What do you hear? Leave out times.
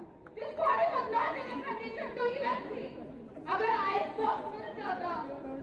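Speech in a large, echoing hall: a voice talking over a microphone and loudspeakers in phrases with short pauses, with chatter from the crowd underneath.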